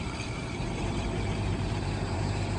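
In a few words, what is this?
engine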